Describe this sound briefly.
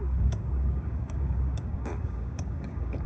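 Irregular sharp clicks over a steady low rumble.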